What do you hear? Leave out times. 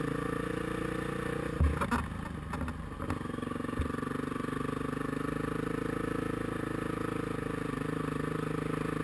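Dirt bike engine running steadily at a slow trail pace.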